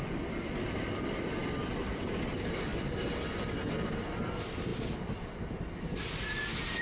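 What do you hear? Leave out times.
NJ Transit Comet passenger coaches rolling past close by as the train pulls into the station, steel wheels on rail with a few short high wheel squeals.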